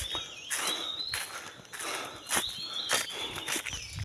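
Footsteps on a trail covered in dry leaves, a crunchy step about every half second or so. Faint high chirps recur over them.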